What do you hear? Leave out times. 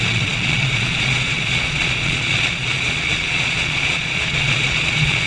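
A car's engine running at speed on a race track, its pitch rising and falling a little through the corners.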